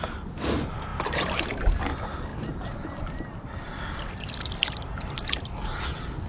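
Scattered clicks and knocks of a plastic fish measuring board being handled on a kayak, with one louder thump about one and a half seconds in, over a low steady rumble.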